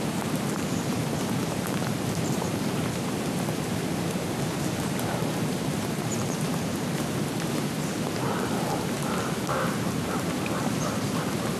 Redwood Forest After Rain, Humboldt County, California